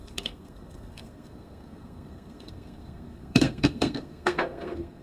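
Raw shrimp being scraped from a spatula into a nonstick pan of melted butter, with a few light clicks about half a second in. A burst of clattering of utensil against pan follows about three and a half seconds in.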